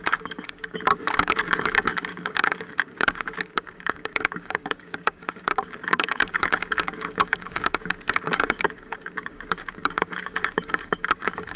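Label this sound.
hail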